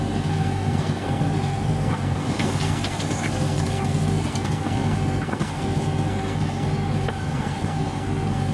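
Fishing boat's engine and deck machinery running with a steady drone and a thin steady whine above it, with a few light knocks of gear on deck.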